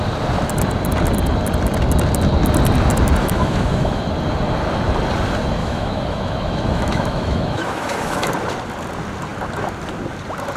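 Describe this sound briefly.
Wind rushing over the microphone and sea water washing past a sailboat under way, a steady rush with bunches of sharp crackles.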